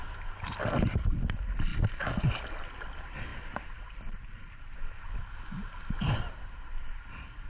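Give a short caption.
Seawater sloshing and splashing around a swimmer at the surface.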